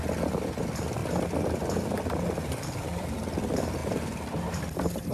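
Skiff's engine running steadily with the boat under way, water churning along the hull.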